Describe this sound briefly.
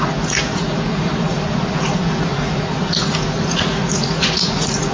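Close-miked eating: a man chewing sausage and rice, with wet lip smacks and mouth clicks.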